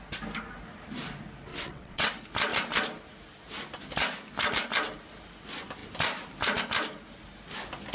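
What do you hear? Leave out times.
Automatic through-hole insertion machine inserting radial-lead components into a circuit board.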